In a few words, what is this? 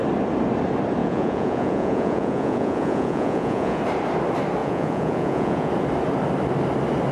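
subway train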